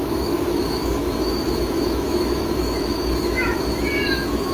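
Steady high-pitched chirping, about two chirps a second, like an insect, over a low steady room hum. A few short, soft whistled notes come about four seconds in.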